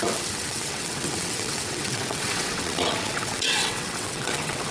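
Metal spatula stirring and scraping in an aluminium wok of milkfish in simmering sauce, over a steady hiss of the food cooking. Four sharp scrapes or clinks against the wok stand out: one just after the start, then three in the second half.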